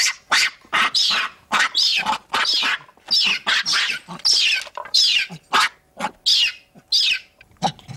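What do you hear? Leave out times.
Monkeys screeching.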